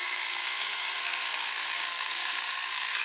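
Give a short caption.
Cordless drill with a 3/8-inch concrete bit boring a pilot hole through a plastic plate lock into the pavement.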